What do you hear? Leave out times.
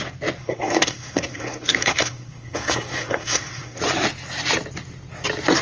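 Cardboard packaging being handled: a box slid out of its sleeve and its flaps opened, making a string of short scrapes, rustles and taps.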